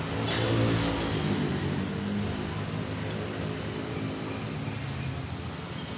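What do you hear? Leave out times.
An engine running steadily in the background.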